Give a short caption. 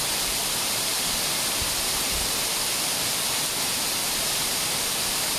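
Waterfall: a steady, unbroken rush of falling water, a constant hiss weighted toward the high end.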